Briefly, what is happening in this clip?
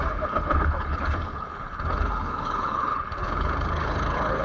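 Go-kart engine heard onboard, rising in pitch again and again as the kart accelerates and dropping back as the driver lifts off for the corners.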